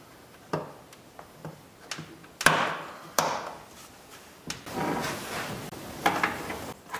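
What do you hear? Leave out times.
Irregular clicks, knocks and rattles of hands and tools working on the parts inside a Volkswagen Beetle's bare steel inner door.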